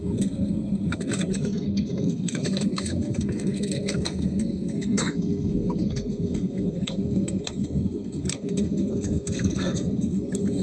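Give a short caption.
Airliner cabin noise while taxiing after landing: the steady hum of the jet engines at idle over a continuous low rumble, with a steady tone running through it. Scattered clicks and rattles come from inside the cabin.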